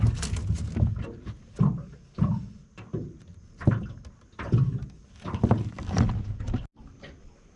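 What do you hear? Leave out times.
Handling noises in an aluminium dinghy: irregular knocks, thumps and scrapes as mud crabs and a wire-framed mesh crab pot are moved about on the deck.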